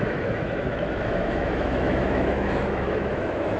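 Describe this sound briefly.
Heavy semi-truck diesel engine running close by as the rig creeps slowly forward, a loud steady rumble with a low drone and no break.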